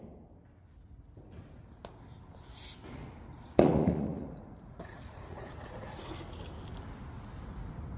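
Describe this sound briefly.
A bowling ball dropped again and again onto shoe insoles on a concrete floor.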